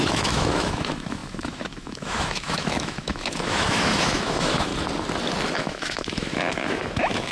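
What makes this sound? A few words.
handling noise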